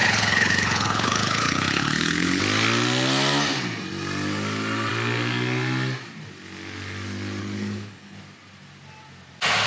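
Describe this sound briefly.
TVS Raider 125's air- and oil-cooled single-cylinder engine as the motorcycle rides past under throttle.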